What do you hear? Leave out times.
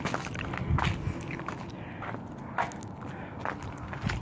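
Footsteps on a rubble-strewn floor: irregular steps and scattered knocks and crunches of debris underfoot.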